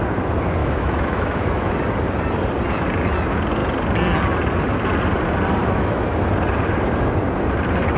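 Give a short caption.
Macaroni penguin colony calling en masse, a dense and steady din over the distant wash of the sea.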